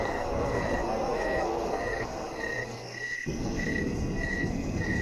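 Crickets chirping in an even rhythm, about two chirps a second, over a steady background hiss that briefly drops out about three and a half seconds in.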